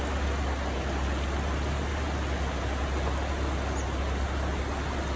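Shallow river rushing over and around rocks in a steady, even wash, with a steady low rumble underneath.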